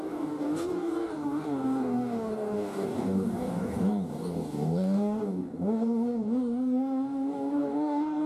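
Porsche 911 rally car's flat-six engine braking hard into a hairpin, the revs dropping with quick throttle blips on the downshifts, then accelerating hard away, the pitch climbing steadily with a gear change near the end.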